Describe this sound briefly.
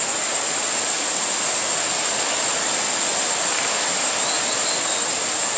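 Insects droning in one steady, high, continuous chorus.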